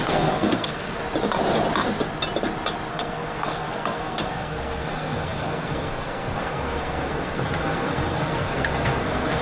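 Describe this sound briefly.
Stir-frying seafood fried noodles in a metal pan: a spatula knocks and scrapes against the pan in irregular clinks, over a steady sizzle and background hum.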